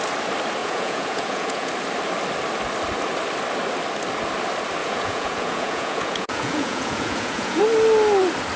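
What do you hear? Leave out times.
Shallow river rapids running steadily over stones.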